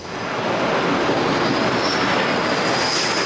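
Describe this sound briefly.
F/A-18 jet fighter on approach to a carrier deck.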